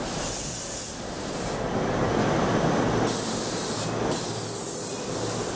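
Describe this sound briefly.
SEPTA Regional Rail electric commuter train coming into the station and rolling past along the platform, growing louder as it comes alongside.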